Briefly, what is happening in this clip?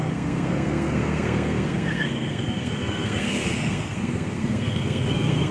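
Street traffic heard from a motorbike taxi: scooter engines and cars running close by.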